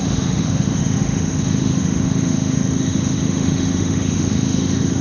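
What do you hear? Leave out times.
Outdoor tree-canopy ambience: insects shrilling steadily in a high, finely pulsing band, with a short high note repeating on and off, over a low steady hum.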